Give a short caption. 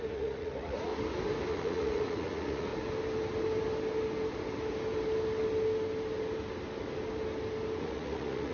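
Christ Genius Vitesse car wash Turbo Dry blowers starting up and running through the drying stage: a loud, steady rush of air with a steady hum.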